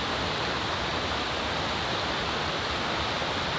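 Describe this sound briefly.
Mountain stream rushing over rocks in small cascades, a steady sound of running water.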